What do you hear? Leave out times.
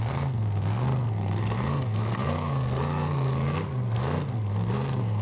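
Lifted mud trucks' engines revving hard as they drive through mud holes, the pitch climbing and dropping again and again, with a steady hiss of churned and flung mud and water over it.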